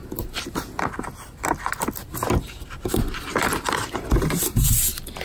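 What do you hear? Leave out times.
Adhesive foam dimensionals being peeled off their paper-lined backing sheet: irregular small crackles and tearing sounds of paper and adhesive.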